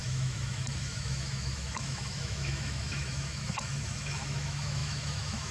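A steady low mechanical hum, like an engine running, with three sharp clicks about a half, one and a half and three and a half seconds in, the last one the loudest.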